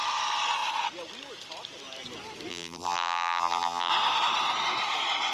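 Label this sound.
model train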